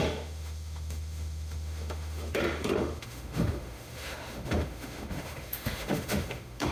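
Scattered knocks and thumps, about eight of them and the loudest right at the start, as a car's rear seat and its foam-backed panel are worked loose and lifted out.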